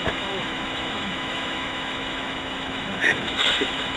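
Steady hiss and mains hum of a room recording, broken near the end by two short, sharp knocks about a third of a second apart, the second louder.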